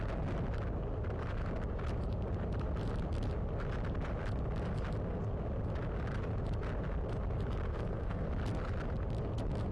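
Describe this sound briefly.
Loud, steady wind rush over the microphone of a camera riding on a racing bicycle at speed, with frequent small knocks and rattles from the road.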